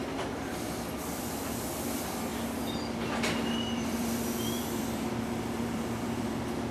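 Amtrak Northeast Regional passenger cars rolling slowly past close by, with a steady rumble of wheels on rail. A steady hum grows stronger about two seconds in, there is a single sharp click about a second later, and there are a few faint, brief high squeaks.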